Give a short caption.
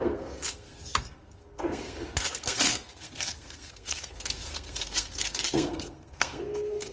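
Steel ball-bearing drawer slide being unwrapped and handled: irregular clicks and metallic rattles from the rails.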